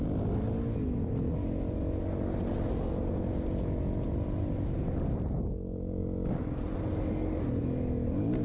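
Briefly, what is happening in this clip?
Dual-sport motorcycle engine running while riding, heard from the rider's helmet, its pitch rising and falling with the throttle.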